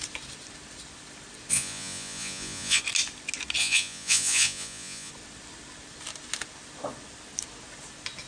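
Hand crimping tool pressing a 6-pin IDC connector shut onto a ribbon cable: a single sharp snap about one and a half seconds in, then a cluster of plastic and metal clicks and clacks as the tool is opened and the crimped connector is taken out. A few light clicks near the end as the connector is handled.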